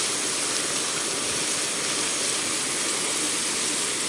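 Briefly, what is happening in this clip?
Loud, steady rushing of a sheet of water pouring over the stone lip of a water gate and falling into churning water below.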